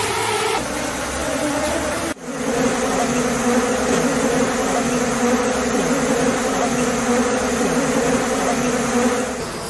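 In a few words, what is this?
honey bees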